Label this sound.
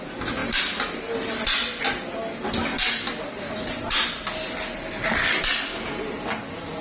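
gas stove igniter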